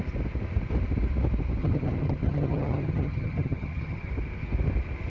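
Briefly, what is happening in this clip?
Steady rush of wind and road noise from a vehicle driving along a road, heard from on board.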